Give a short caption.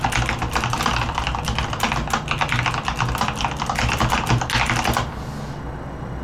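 Typing on a computer keyboard.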